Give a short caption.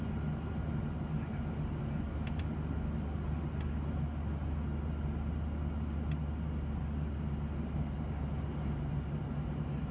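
Steady cabin noise of a jet airliner in flight: an even rush of engine and airflow with a low rumble underneath and a faint constant hum.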